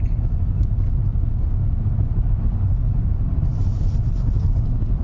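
Road noise inside a moving car's cabin: a steady low rumble of tyres and engine, with a brief hiss about three and a half seconds in.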